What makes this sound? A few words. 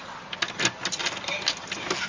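keys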